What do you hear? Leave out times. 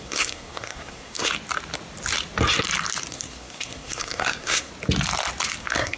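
Sticky shaving-foam slime being squeezed, kneaded and stretched by hand, giving a faint run of irregular wet clicks and crackles.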